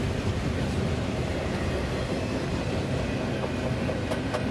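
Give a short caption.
Double-stack intermodal container train rolling past, its well cars making a steady wheel-and-rail noise with a few brief dips.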